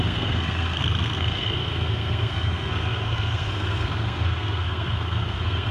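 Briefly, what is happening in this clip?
Diesel locomotive GEK 4039's engine running steadily under load as it hauls a train of cement wagons, a low even hum with a faint high steady tone above it.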